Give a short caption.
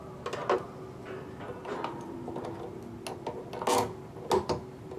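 Plastic clicks and taps of a Cricut cutting machine's accessory clamp being opened and a scoring stylus fitted into it. A scattering of sharp clicks.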